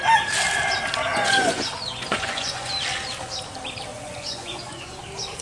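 A rooster crowing once near the start, a held call about a second and a half long that drops at its end. A sharp click follows about a second later.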